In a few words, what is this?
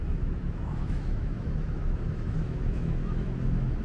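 traffic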